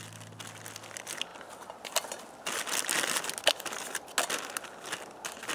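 Crinkling and rustling of a plastic food packet being handled and opened by hand, with sharp crackles. It grows louder about two and a half seconds in.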